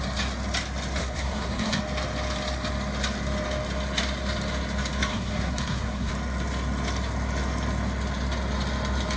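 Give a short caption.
Compact tractor engine running steadily while its rear-mounted mower chews through dry brush, with frequent irregular cracks and snaps of stems breaking.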